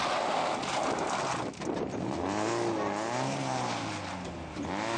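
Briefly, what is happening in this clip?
Rally car engines at full throttle, one car after another, revving up through the gears with repeated rises and sudden drops in pitch as the drivers shift and lift for corners.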